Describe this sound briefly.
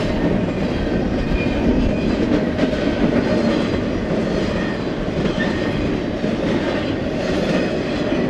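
Freight train cars rolling past, the wheels clicking over the rails in a steady clatter.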